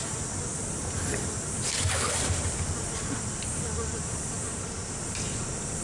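A clear plastic ruler scraping briefly across drawing paper about two seconds in as it is repositioned, over a steady faint hiss, with a couple of light clicks.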